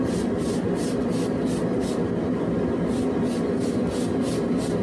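Hand trigger spray bottle spritzing the hanging ribs. It gives two runs of quick squirts, about three a second, with a pause of about a second between them.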